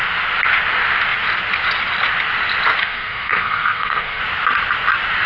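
Metal radiator pressure cap twisted off by hand: a few sharp clicks and knocks, a small cluster of them about four and a half seconds in, over a steady background hiss.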